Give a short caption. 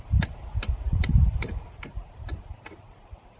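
Insects trilling steadily at a high pitch.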